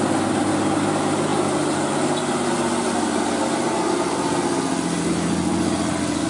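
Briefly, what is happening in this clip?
Bus engines running as buses pass.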